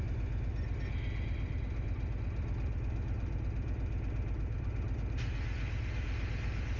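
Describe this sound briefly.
Diesel engine of an HST power car running steadily, heard from inside the cab as the train rolls slowly.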